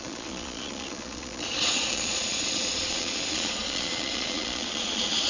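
Wet, clay-covered hands rubbing against a bowl turning on a potter's wheel: a faint, steady, hissing swish that begins a little over a second in, after a few faint clicks.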